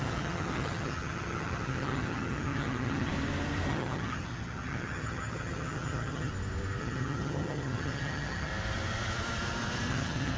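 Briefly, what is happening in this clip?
Rotax two-stroke kart engine at race pace, its pitch climbing as it pulls along the straights and falling back several times when the throttle is lifted for corners, over steady wind noise on the onboard microphone.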